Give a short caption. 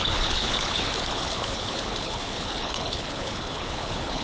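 Steady hiss of rain on an outdoor nest-camera microphone, with bird calls over it.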